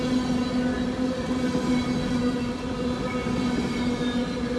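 Freight train cars rolling past close by: a continuous rumble and rattle of steel wheels on the rails, with a steady droning tone running through it.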